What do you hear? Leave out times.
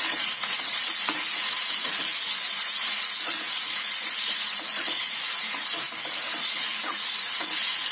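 Chopped onion, cashews and green chilli frying in oil in a metal kadai, sizzling steadily, while a spatula stirs and scrapes against the pan in repeated strokes.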